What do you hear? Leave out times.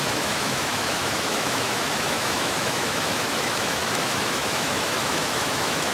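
Fast, shallow stream rushing over rocks in white-water rapids: a steady, unbroken rush of water.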